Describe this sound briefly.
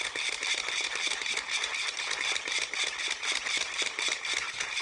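A hand-pumped, 3D-printed spinning-top mechanism spins an electric drill motor as a generator through plastic gears and a flywheel.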